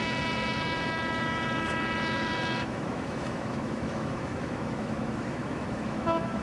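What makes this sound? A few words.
horn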